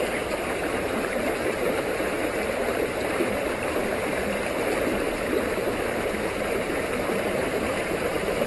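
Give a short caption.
Small stream's water running steadily, an even rushing sound with no breaks.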